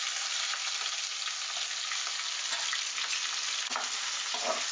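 Sliced onions sizzling in hot fat with whole spices in a non-stick kadhai, a steady hiss. A perforated steel spatula scrapes and stirs them a few times near the end.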